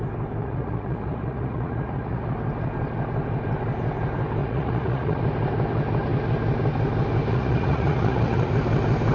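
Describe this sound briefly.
Class 37 diesel-electric locomotive's English Electric V12 diesel engine approaching, its rhythmic low engine beat growing steadily louder.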